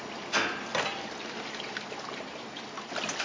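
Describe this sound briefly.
Commercial kitchen at work: a steady background hum with a few clatters of utensils.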